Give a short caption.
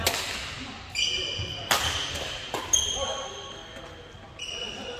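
Badminton rallies on a wooden hall floor: sharp clicks of rackets striking shuttlecocks, many short high-pitched sneaker squeaks as players stop and turn, and indistinct voices from the courts.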